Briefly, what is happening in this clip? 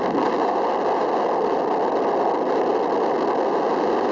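Steady rushing noise with a faint hum of several steady tones running through it, unchanging throughout.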